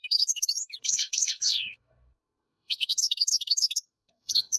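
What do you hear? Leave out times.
European goldfinch singing: long phrases of rapid, high twittering and trills.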